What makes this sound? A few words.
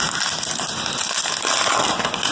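card pack wrapper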